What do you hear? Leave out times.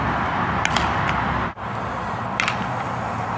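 Baseball infield practice.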